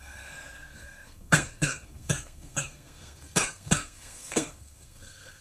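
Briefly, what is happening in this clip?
A man coughing.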